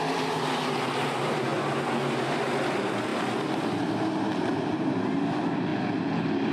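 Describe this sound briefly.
A pack of IMCA Northern SportMod dirt-track cars racing together, their V8 engines blending into one loud, steady engine noise.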